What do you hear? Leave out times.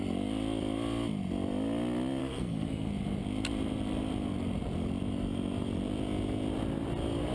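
Off-road dirt bike engine at race pace, its note climbing under throttle and dropping back again and again as the rider shifts and slows for turns.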